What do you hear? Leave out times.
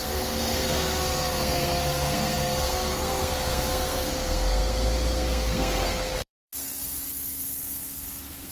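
Orbital sander running with a steady whine on filler on a bus body panel.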